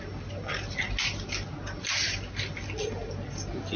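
Raw cabbage leaves crinkling and crackling as they are gathered and pressed into a bundle by hand on a wooden cutting board: a few short, crisp crackles, the strongest about two seconds in.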